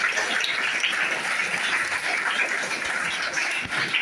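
An audience of schoolchildren and adults applauding: dense, steady clapping that eases slightly toward the end.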